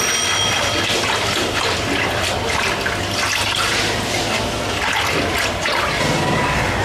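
Water sloshing and splashing as hands wash leafy greens in a steel bowl, with irregular drips and trickles as the leaves are lifted into a plastic colander to drain.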